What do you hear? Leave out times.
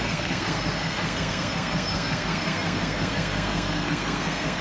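Steady loud din of factory machinery in an industrial hall: a constant roar with two thin high-pitched whines and a low hum that wavers now and then.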